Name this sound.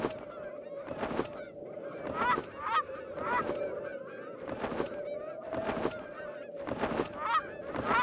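goose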